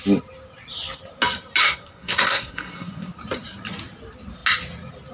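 A spoon and fork clinking and scraping against a plate during a meal: a handful of short, sharp clicks, the loudest a quick cluster about two and a half seconds in.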